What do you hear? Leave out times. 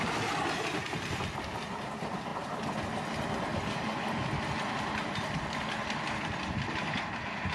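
Passenger coaches of an Indian Railways express rushing past close by at speed: a loud steady rumble of wheels on rail with clickety-clack over the rail joints.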